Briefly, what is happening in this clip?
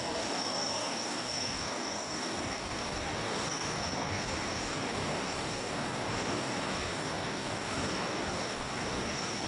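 KingTech K100-TP gas turbine running steadily on a test bench, with a high whine over a jet-like noise, while it drives a brushless generator.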